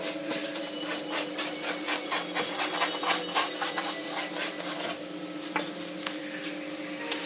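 Quick, rhythmic rubbing strokes, a few a second, as olive oil is spread over a sheet of homemade phyllo pastry lining a metal pie pan.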